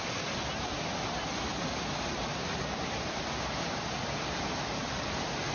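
Kuang Si waterfall's cascades pouring over tiered limestone pools: a loud, steady, even rush of falling water.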